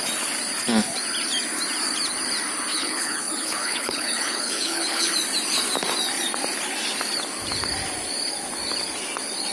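Birds chirping repeatedly, over a steady high-pitched buzz, with one brief louder call about half a second in. A few light clicks and ticks are scattered through.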